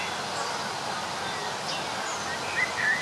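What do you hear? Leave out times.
Common nightingale singing.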